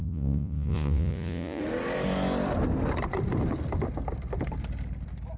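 Old Ford F150 pickup's engine revving hard, its pitch climbing about two seconds in, with repeated knocks and clatter as the truck crashes through rough dirt ground. The sound cuts off suddenly at the end.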